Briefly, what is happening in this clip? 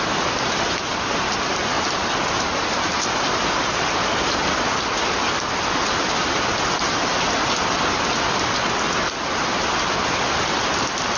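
Steady rain falling, a continuous even hiss with scattered drop ticks.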